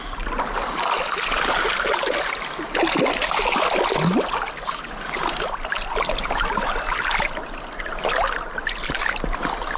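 Splashing and gurgling water as a hooked brown trout thrashes at the surface of a shallow river riffle, over the steady run of the stream, with the loudest splashes about three to four seconds in.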